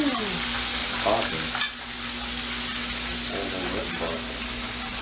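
Flour-coated fish fillets frying in hot oil in a skillet, a steady sizzle, with a single sharp click just before one and a half seconds in.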